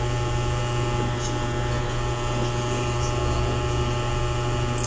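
Steady low electrical hum with a faint background hiss: room tone with no other clear sound.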